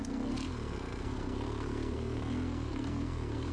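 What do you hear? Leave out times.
Two-stroke Beta Xtrainer dirt bike engine under way, its revs rising and falling constantly as the throttle is worked, with brief throttle cuts now and then.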